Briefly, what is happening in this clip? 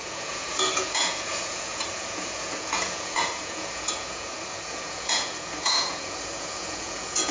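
Onion-tomato masala sizzling as it fries in a metal pressure cooker, stirred with a steel ladle. The ladle clinks against the pot's sides about a dozen times.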